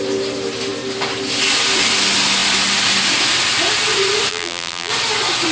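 Food going into hot oil in a frying pan on a gas stove: a sizzle breaks out suddenly about a second in and keeps going as a steady hiss of frying.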